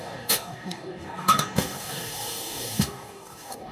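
Espresso-bar sounds over background chatter: sharp knocks and clinks of metal milk pitchers on the bar and a short rush of water from the pitcher rinser, with the loudest knock about three seconds in.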